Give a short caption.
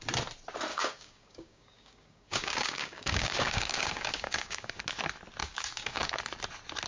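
A sealed plastic parts bag from an RC car kit being opened and handled.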